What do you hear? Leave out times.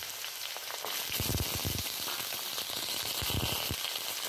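Cut radish sizzling as it fries in hot oil in a black wok.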